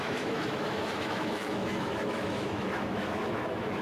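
Military jet aircraft flying past overhead: loud, steady jet engine noise.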